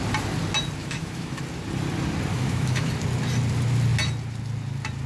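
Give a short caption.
Chive cakes frying in a wide pan of hot oil: continuous sizzling and crackling spatter over a steady low rumble.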